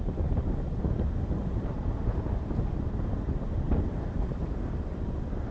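Wind rumbling on the microphone over the low, steady noise of a vehicle rolling along a dirt road, with a faint knock or two.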